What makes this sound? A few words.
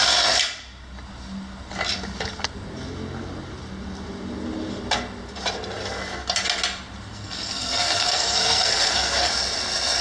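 wind-up toy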